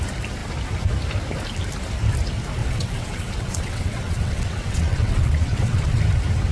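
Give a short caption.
Steady rain falling on a rooftop.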